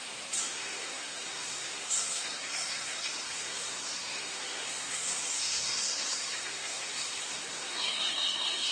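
Songbirds chirping and trilling in short high calls over a faint, steady outdoor hiss.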